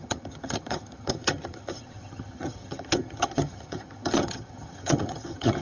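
Plastic dashboard trim bezel being pressed back into place, its retaining clips snapping in: a string of sharp plastic clicks and taps, four of them louder than the rest.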